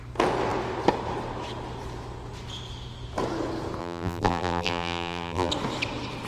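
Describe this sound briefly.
Tennis rally on an indoor hard court: a string of sharp racket strikes and ball bounces, each echoing through a large hall.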